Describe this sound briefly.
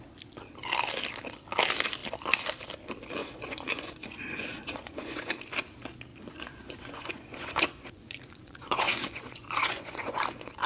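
Close-miked crunchy bites and chewing of fast-food breakfast items, among them a croissant sandwich, with sharp crackling crunches between softer chewing.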